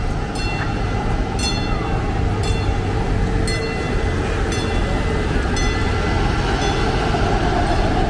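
Diesel engine of a trolley-style tour bus running close by: a steady low rumble that grows a little louder towards the end. Short, light metallic clinks ring out about once a second over it.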